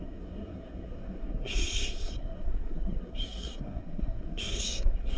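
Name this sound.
barn owl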